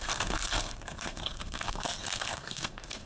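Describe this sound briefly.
Cellophane wrappers being torn and crumpled off sealed trading card boxes, in repeated bursts of crinkling with short pauses between.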